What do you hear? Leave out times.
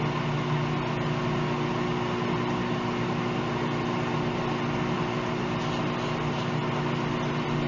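Microwave oven running with a steady hum.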